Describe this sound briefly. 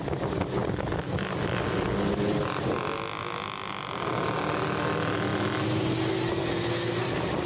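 Motorcycles riding in a group, heard from on one of the bikes.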